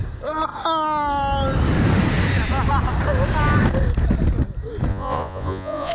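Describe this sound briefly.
Wind buffeting the microphone of a Slingshot reverse-bungee ride's onboard camera as the capsule is flung and swings, with the riders screaming and crying out.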